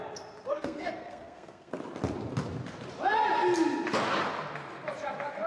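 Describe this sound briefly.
Futsal players shouting to each other in a sports hall, with thuds of the ball being kicked and bouncing on the court floor. The voices are indistinct and run through most of it, loudest in a few calls that rise and fall.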